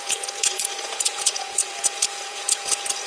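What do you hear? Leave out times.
Kitchen knife cutting cherry tomatoes on a wooden chopping board.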